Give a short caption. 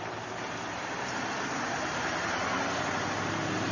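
Truck engine running amid road traffic.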